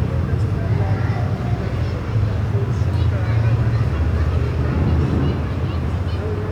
Soundscapes > Urban
Amb city street with people and traffic
Afternoon ambient street. People talking, cars and bycicles passing by.